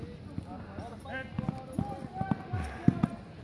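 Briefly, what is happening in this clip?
Foam-padded LARP weapons striking shields and bodies in a mock melee: a scattering of irregular knocks.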